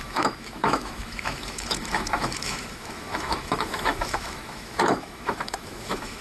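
Parts of a hand-push seed planter clicking and knocking as they are fitted together by hand, in scattered short knocks; the sharpest is about four and a half seconds in.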